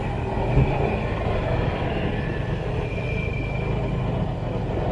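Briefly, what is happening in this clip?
Vehicle engine and road traffic on a city street: a steady low rumble.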